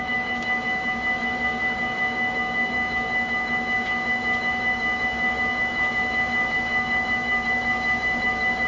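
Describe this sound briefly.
Dutch level-crossing warning bells ringing in a fast, even rhythm, their metallic tone holding steady while the half-barriers are down, the warning that a train is approaching.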